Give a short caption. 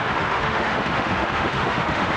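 A huge crowd cheering in a steady, unbroken roar.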